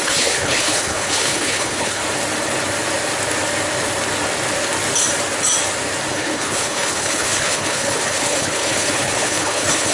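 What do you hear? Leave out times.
Garlic, ginger, fermented shrimp and sliced green chilies sizzling in a wok as a stainless steel spatula stirs and scrapes, with scattered clicks of metal on the pan. A fan hums steadily underneath.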